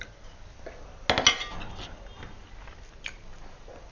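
Stainless-steel bowl and plate clattering together, with one loud ringing clank about one and a half seconds in and a few lighter clinks after.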